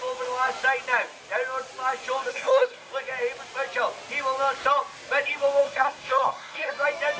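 Loud, continuous shouting: a raised voice calling without pause, high-pitched and strained, its words unclear.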